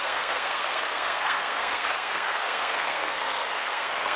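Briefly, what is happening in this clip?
Steady rush of wind and propeller noise heard from a camera mounted on a flying RC plane, with a faint steady hum from the motor underneath.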